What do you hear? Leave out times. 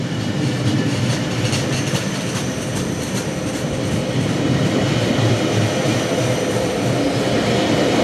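BLS push-pull passenger train pulling out past the platform.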